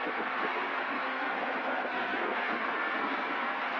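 Steady drone of a Zenith CH750 Cruzer light aircraft's engine and propeller in cruise, heard inside the cockpit. The level stays constant, with no change in power.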